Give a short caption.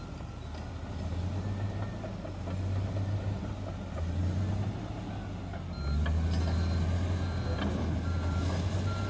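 Komatsu D85EX bulldozer's diesel engine running under load with a low, steady drone.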